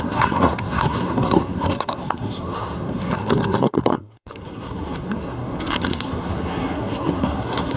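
Rustling and crackling handling noise on the camera's microphone, with scattered clicks, a sharp knock about four seconds in and a brief dropout just after it.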